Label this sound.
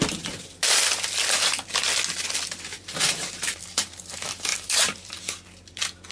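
plastic bag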